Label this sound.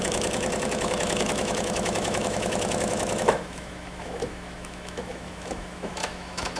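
sewing machine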